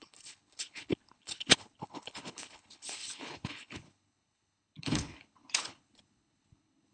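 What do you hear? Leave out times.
Rustling and knocking of a handheld recording device being carried about.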